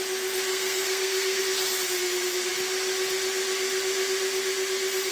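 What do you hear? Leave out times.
Upholstery extraction machine's vacuum motor running steadily, sucking through the hand upholstery tool and hose as it is drawn across fabric; a steady whine over a rush of air that sags slightly in pitch a few times.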